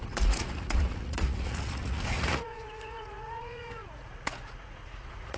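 Crisp snapping and cracking of cauliflower stalks and leaf stems being cut and broken. It stops abruptly about halfway through. A high voice then calls out once, about a second and a half long and dropping at the end, followed by a few light snaps.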